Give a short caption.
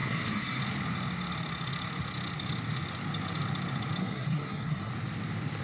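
Engines of a Thai-built sugarcane harvester and its tractor running steadily as they work the cane, with a few sharp knocks.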